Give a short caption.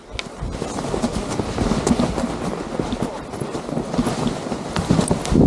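Wind buffeting the camera microphone as a paraglider pilot runs down a snow slope to launch, with running footsteps in the snow.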